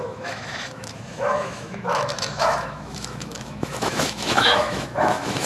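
Several short yelps or calls, with scraping and taps from a phone being handled close to the microphone between them.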